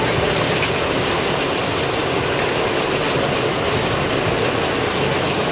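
Chicken drumsticks sizzling steadily in an aluminium pot of caramelised cane sugar and butter, their juices bubbling as the meat browns.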